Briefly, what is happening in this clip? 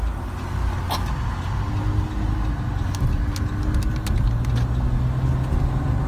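Car interior road noise while driving: a steady low rumble of engine and tyres heard from inside the cabin.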